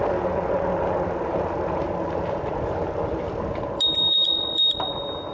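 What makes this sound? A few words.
bicycle bell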